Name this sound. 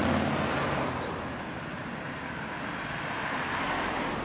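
motorcycle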